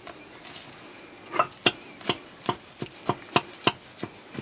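Kitchen knife cutting brownie bars in a glass baking dish, the blade knocking on the glass in a run of clicks about three times a second that starts about one and a half seconds in.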